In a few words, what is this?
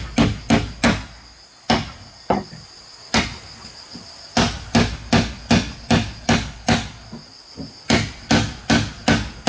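hammer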